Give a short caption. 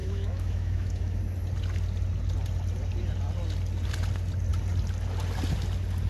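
A small engine running steadily with a constant low drone, with faint voices and scattered splashes over it.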